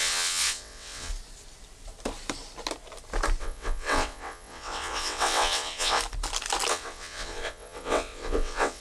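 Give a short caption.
Plastic shrink wrap torn off a sealed trading card box and crumpled.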